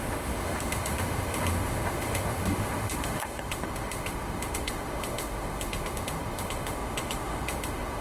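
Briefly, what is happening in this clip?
Light, irregular tapping clicks from a downy woodpecker pecking at branch bark while foraging.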